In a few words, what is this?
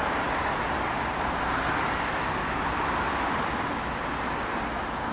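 road traffic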